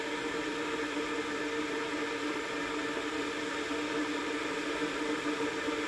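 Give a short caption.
Kettle heating water toward the boil: a steady hiss and hum that grows slowly louder.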